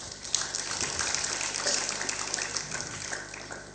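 Audience applauding, a dense patter of clapping that dies away near the end.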